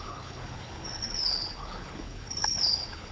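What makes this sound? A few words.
bird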